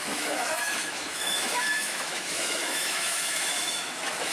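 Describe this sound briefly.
Freight train of covered boxcars rolling past close by, with a steady rolling noise from the wheels on the rails. Short high-pitched squeals and screeches from the wheels come and go throughout.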